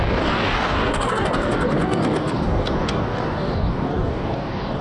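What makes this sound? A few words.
wind and surf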